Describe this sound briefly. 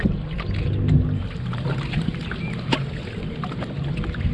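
Wooden rowing boat moving through lake water: oar strokes with scattered small knocks and splashes, over a low rumble of wind on the microphone.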